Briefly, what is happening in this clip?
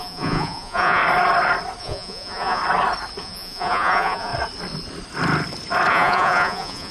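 Brown bear growling.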